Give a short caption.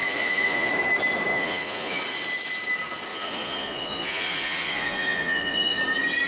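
Steel wheels of a New York City subway train squealing as the train runs through the tight loop curve at South Ferry, a loud, steady, high-pitched squeal of several tones at once.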